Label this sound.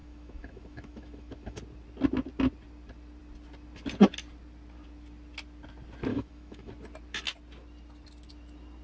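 hand tools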